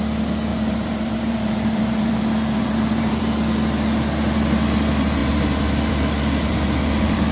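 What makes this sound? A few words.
diesel compressor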